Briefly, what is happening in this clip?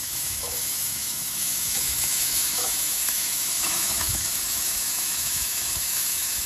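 Pork tenderloins sizzling on a hot grill grate.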